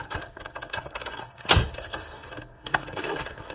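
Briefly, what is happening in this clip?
Hand-cranked die-cutting machine rolling a die and cutting plates through its rollers: a dense run of short clicks.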